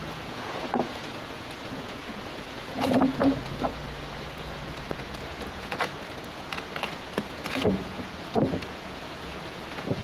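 Thick sawn planks of salvaged hardwood knocked against one another as they are handled and set down on a pile: a string of sharp wooden knocks at irregular intervals, some in quick clusters, each with a short ring.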